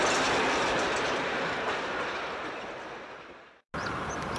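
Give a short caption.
Vintage Alco diesel locomotive 844 hauling two steel passenger carriages passes by.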